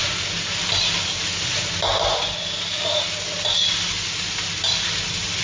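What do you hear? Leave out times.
Fried rice sizzling in a wok while a metal spatula stirs and scrapes it, with several sharp scrapes and clanks of the spatula against the wok at uneven spacing.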